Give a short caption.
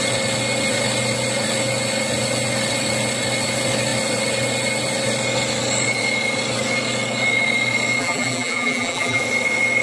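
Metal lathe running, turning a stainless steel plate against a cutting tool.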